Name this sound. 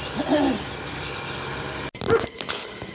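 animal calls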